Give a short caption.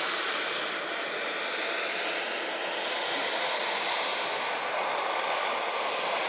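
A model aircraft engine running steadily, a constant rushing noise with a steady high whine.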